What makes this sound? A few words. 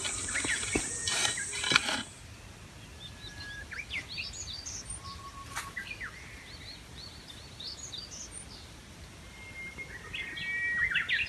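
shovel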